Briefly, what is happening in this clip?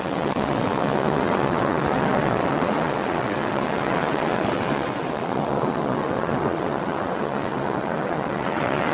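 Heavy surf from a strong ocean swell breaking on a rocky reef shore: a loud, steady roar of crashing waves.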